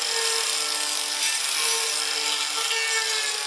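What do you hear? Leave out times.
Handheld angle grinder running steadily with a disc pressed against wood, grinding and shaping the carved spiral rings of a turned wooden piece: a constant motor whine over the scrape of the disc on the wood.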